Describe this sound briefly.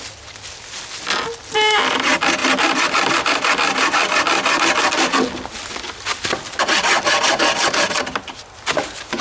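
Hand saw cutting through a dead, dry branch: quick back-and-forth strokes in four bouts, with short pauses between them.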